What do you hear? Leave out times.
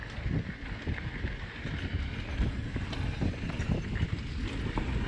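Wind buffeting the microphone while a mountain bike rolls fast down a dirt singletrack, its tyres rumbling over the ground, with frequent small clicks and knocks as the bike rattles over bumps.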